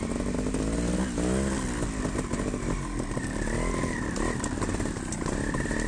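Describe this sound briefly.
Trials motorcycle engines running at low speed on a snowy trail, the revs rising and falling with the throttle.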